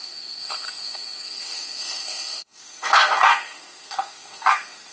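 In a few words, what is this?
beans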